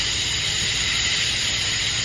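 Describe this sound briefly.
Summer night chorus of crickets trilling steadily and continuously, with a faint low rumble underneath.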